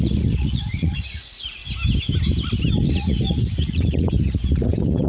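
Many birds chirping, a dense chorus of short high calls, over a loud, gusty low rumble of wind on the microphone that drops away for a moment about a second in.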